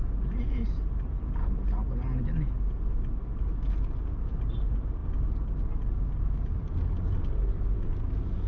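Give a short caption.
Steady low rumble of a car's engine and tyres while driving through city streets, heard from inside the cabin.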